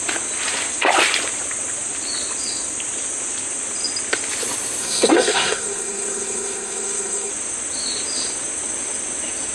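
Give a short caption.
Steady high-pitched drone of insects, with short chirps now and then. A few sharp knocks and rustles break through.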